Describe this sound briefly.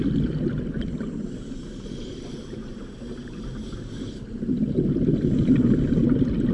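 Scuba breathing heard underwater through a camera housing.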